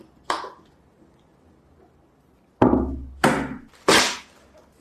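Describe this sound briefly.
Knife cutting fresh fruit on a cutting board.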